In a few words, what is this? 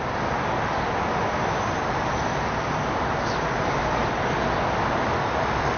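traffic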